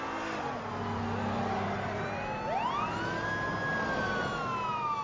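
Several police car sirens wailing at once, their pitch sweeping up and down over the hum of a car engine. Over the last couple of seconds one siren falls steadily in pitch.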